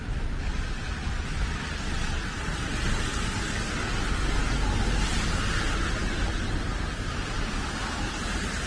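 Heavy rain with the hiss of car tyres on a wet road over a low traffic rumble; the hiss swells about halfway through as a vehicle passes.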